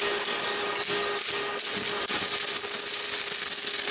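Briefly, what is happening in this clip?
Stick (MMA) welding arc from a small stick welder: a few stuttering crackles as the rod is struck.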